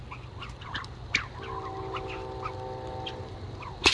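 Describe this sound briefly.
An 8 ft rubber martial arts whip.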